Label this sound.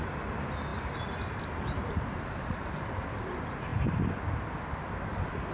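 bird chirps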